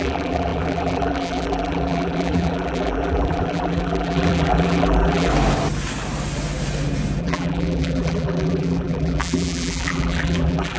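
Powder packaging machinery running with a steady mechanical hum. About five and a half seconds in, the sound changes to a vertical bagging machine running, with short hisses of compressed air from its pneumatic sealing jaws.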